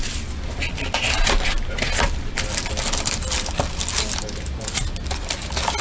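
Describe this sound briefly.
Trading-card box packaging and pack wrappers crinkling and tearing by hand, in irregular crackles with a few sharper rips.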